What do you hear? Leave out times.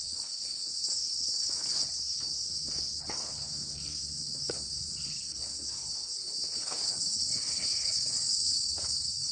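Steady high-pitched drone of insects.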